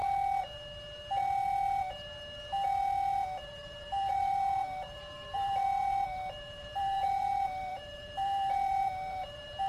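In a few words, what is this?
crossing siren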